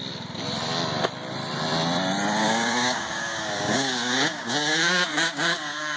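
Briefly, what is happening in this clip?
Dirt bike engine revving hard and running up through the gears, pitch climbing and falling again and again.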